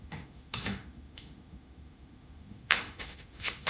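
Tarot cards being handled and set down on a tabletop: a few faint taps in the first second and a half, then a cluster of sharper clicks near the end.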